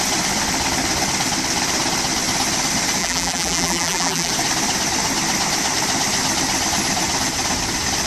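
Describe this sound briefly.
Kaman K-MAX helicopter running steadily on the ground: the turboshaft engine and intermeshing rotors turning at a constant, loud level with no change in pitch.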